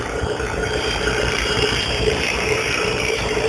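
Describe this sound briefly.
Robinair high-vacuum pump, an electric rotary-vane refrigeration pump, running steadily while holding a charging hose in deep vacuum.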